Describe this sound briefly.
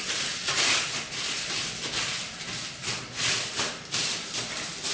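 Aluminium foil crinkling and crackling as hands press and smooth it around a bottle, in an irregular run of crackles.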